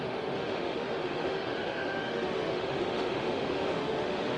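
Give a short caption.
Subaru Impreza rally car heard from inside the cabin, driving flat out on a loose gravel stage: steady engine and road noise, with loose stones clicking and rattling against the underbody.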